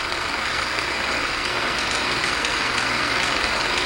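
Steady hiss with a low hum and a faint rapid ticking: the noise floor of an old film soundtrack transfer, with no distinct field sound.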